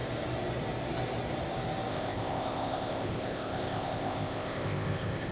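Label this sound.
blower motor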